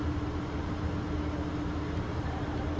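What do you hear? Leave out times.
Steady flight-deck noise of a Learjet in flight: a broad rush of airflow over the cockpit with a low engine rumble and a steady hum.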